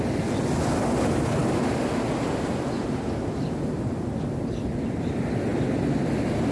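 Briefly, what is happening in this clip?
Small surf breaking and washing up a sandy beach.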